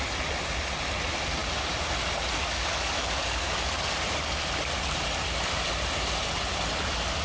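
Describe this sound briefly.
Shallow sea surf washing over sand and black basalt rocks, a steady hiss of water that swells and eases, over a constant low rumble.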